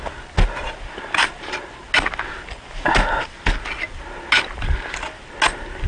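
Crampons and ice axes striking into firm snow during a winter climb: about eight sharp strikes at irregular intervals, roughly one a second.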